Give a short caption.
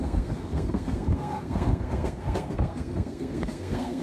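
Passenger train coach rolling along the track, heard at an open coach door.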